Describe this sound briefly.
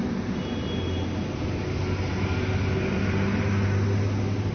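Steady rushing roar of a waterfall.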